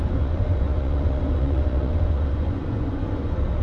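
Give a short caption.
Heavy truck's diesel engine held at a fast idle of about 1200 to 1400 rpm, heard from inside the cab, running steadily while its air compressor builds brake pressure from 85 to 100 psi.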